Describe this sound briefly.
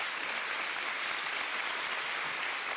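Audience applauding: a round of clapping that starts suddenly and holds steady.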